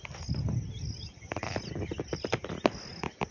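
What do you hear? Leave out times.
Insects chirping in a steady, evenly pulsing high trill, with a few short bird chirps.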